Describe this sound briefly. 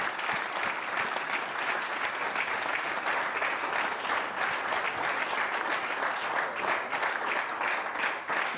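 Audience applauding: a dense, steady patter of many hands clapping.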